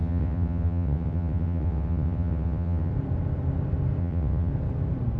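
A GMC Canyon's four-cylinder engine runs steadily at high revs inside the cab, pulling a heavy trailer up to highway speed. A steady drone sits over road noise.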